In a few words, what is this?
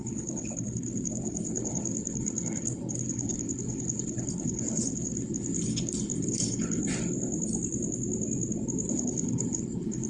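beads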